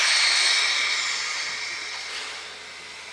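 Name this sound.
steam locomotive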